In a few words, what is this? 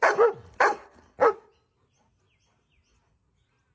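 dog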